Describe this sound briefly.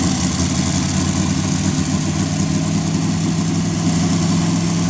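Supercharged-era 320 cubic inch Buick straight-eight in a land-speed lakester running freshly started.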